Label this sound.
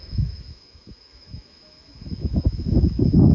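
wind noise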